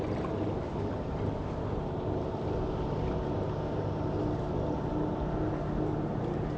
Leffis Key Preserve, Bradenton Beach, Florida, USA - Leffis Key Preserve
Medley of surf and passing motorboats.